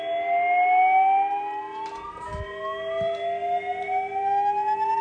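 Voice evacuation alarm tone paged through the loudspeakers of a Bogen UTI1 paging system: a slow whoop, each tone rising in pitch over about four seconds, the next one starting low again about two seconds in, over a steady lower hum. A soft low bump comes about two and a half seconds in.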